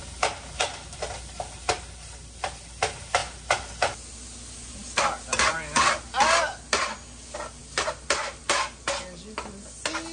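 Metal spatula scraping and stirring crumbled sausage as it browns in a frying pan, in quick repeated strokes about two or three a second, over a steady sizzle.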